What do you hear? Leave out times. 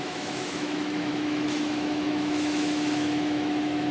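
Ricardo TAD100GE diesel engine of a 100 kW generator set running steadily at governed speed, a constant hum over the rush of its radiator fan.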